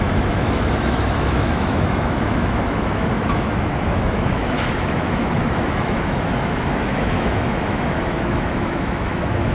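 Distant 1999 Avro RJ100 airliner's four LF507 turbofans running at low power as it rolls along the runway: a steady rumble and hiss with no rise in pitch, and a faint steady hum joining near the end.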